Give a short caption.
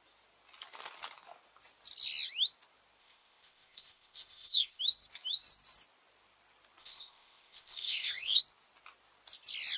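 Bananaquits singing.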